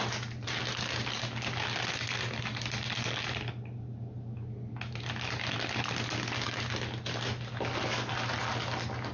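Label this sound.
plastic bag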